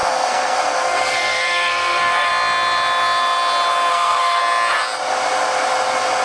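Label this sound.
spindle moulder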